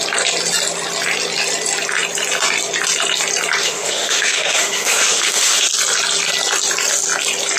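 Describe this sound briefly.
Breaded chicken pieces shallow-frying in hot oil in a pan: a continuous dense sizzle and crackle, with scattered louder pops. A steady low hum runs underneath.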